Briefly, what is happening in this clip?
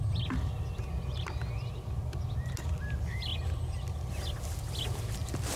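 Birds chirping now and then over a low steady rumble. A few sharp clicks come through.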